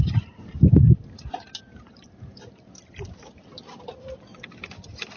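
Water dripping and splashing lightly in a small wooden boat as squid and fishing line are handled, with scattered small clicks. Two dull thumps stand out within the first second.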